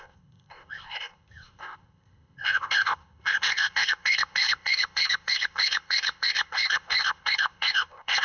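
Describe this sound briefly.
Grey francolins (teetar) calling: scattered short, falling notes.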